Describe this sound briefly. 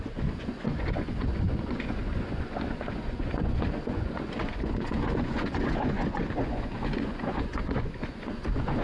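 Mountain bike riding over a rough trail: a steady clatter of the tyres crunching over stones and the bike rattling.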